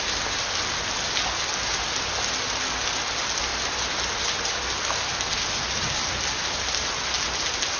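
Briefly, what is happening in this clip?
Light rain falling steadily.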